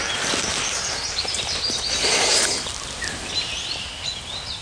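Outdoor field ambience: a steady hiss of wind and rustling, with faint bird chirps near the end and a brief louder rustle about two seconds in.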